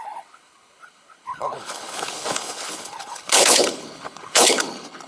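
Two shotgun shots about a second apart, fired at geese flying overhead, with faint goose honking before them.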